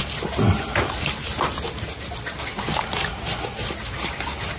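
Hands rubbing salt into the slimy skin of a large catfish in a plastic basin: soft wet squelching with a run of small clicks and smacks, the sharpest just under one and a half seconds in.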